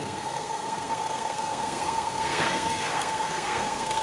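Room tone with an even faint hiss and a steady high-pitched whine that holds one pitch throughout.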